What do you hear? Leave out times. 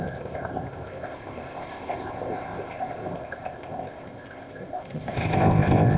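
Scuba diver breathing through a regulator underwater: a short hissing inhale through the demand valve.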